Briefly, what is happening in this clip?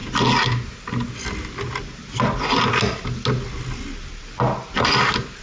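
Bench vise screw being turned by its sliding T-handle in repeated strokes.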